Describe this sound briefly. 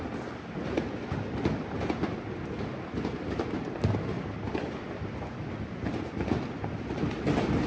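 Continuous rumble and crackle of many fireworks and firecrackers going off around the neighbourhood.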